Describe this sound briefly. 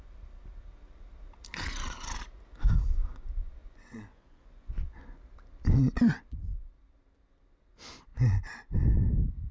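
A man making short wordless vocal sounds while eating from a spoon: about half a dozen separate bursts with quiet pauses between them.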